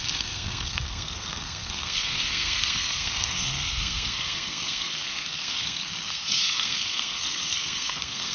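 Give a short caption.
Crow meat frying in shallow cooking oil in a lightweight pan over a small twig-fired stove, with a steady sizzle.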